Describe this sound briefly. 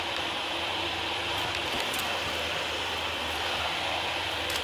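Dyson DC40 upright vacuum cleaner running steadily with a whining motor, picking up grit and debris from hard floors with scattered sharp crackling clicks.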